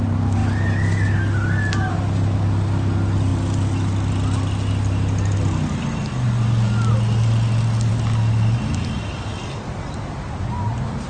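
A motor vehicle's engine running steadily, its hum stepping up in pitch about five and a half seconds in and dropping back about three seconds later. A few short bird chirps sound over it, about half a second in and again later.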